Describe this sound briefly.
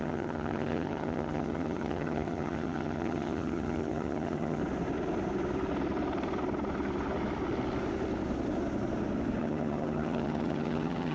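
Firefighting helicopters hovering low over a river while filling slung water buckets: steady rotor and turbine-engine noise.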